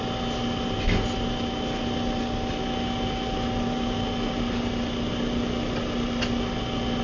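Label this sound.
hum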